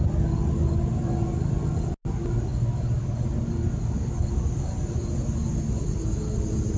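Steady low outdoor rumble with a faint, steady high insect drone above it. The sound cuts out completely for an instant about two seconds in.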